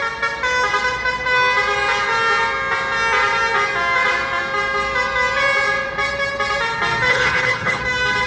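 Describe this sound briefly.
Many vehicle horns honking at once, overlapping into a continuous din over passing traffic.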